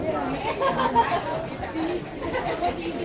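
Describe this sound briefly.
Several people talking at once, voices overlapping in general chatter, with no single voice standing out.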